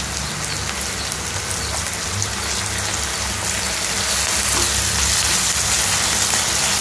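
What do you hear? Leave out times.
Chopped onions, green chillies, curry leaves and ginger-garlic paste sizzling in hot oil in a nonstick kadai, with a steel spatula stirring and scraping now and then.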